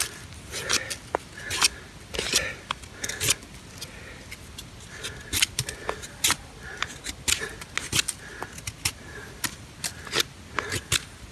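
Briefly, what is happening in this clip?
Knife shaving a split stick of wood: a string of short, sharp cutting strokes at an uneven pace.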